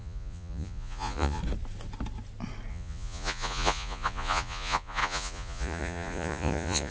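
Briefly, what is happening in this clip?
Electric immersion heater (kipyatilnik) heating water in a steel-lined mug, the water ticking and crackling as it heats.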